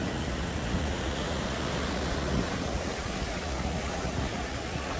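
Ocean surf washing onto a sandy beach in a steady rush, with wind buffeting the microphone as a low, uneven rumble.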